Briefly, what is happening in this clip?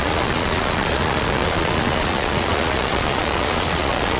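Waterfall pouring: a steady, even rush of falling water.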